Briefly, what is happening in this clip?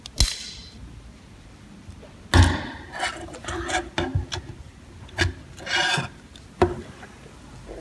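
Hard plastic model-kit parts being handled.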